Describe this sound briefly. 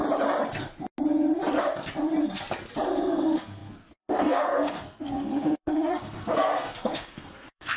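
Small white terrier barking and whining excitedly in a string of drawn-out, pitched barks, about a dozen in quick succession, worked up by dogs on a television screen.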